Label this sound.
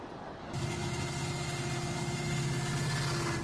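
locomotive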